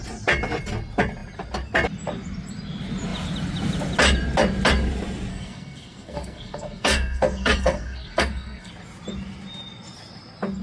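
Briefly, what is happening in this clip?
Irregular metallic clanks, clicks and knocks of hand tools and exhaust parts being worked on from underneath a squarebody Chevy pickup.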